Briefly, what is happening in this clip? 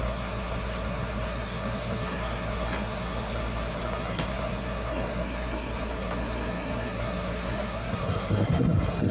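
A steady hum made of several steady tones, as from a fan or mains-powered appliance, running throughout.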